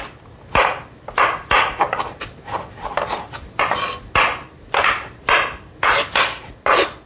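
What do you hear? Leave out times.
Two chef's knives chopping mushrooms on a wooden cutting board.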